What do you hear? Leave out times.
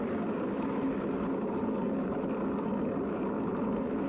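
Steady running noise of a moving vehicle, an even hum with several constant tones that does not change.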